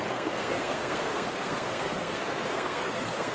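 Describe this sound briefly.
Steady rush of water pouring out of a concrete culvert pipe into a stream, churning white where it falls into the pool.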